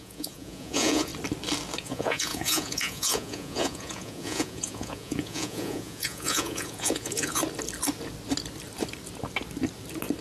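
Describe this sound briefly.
Close-miked eating of raw kamias (bilimbi) fruit.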